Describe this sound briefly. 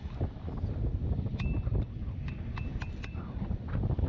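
Wind buffeting a GoPro microphone over a steady low rumble, with scattered clicks and clinks of hand tools on the metal hardware of porcelain insulator strings. Brief muffled voices come through a few times.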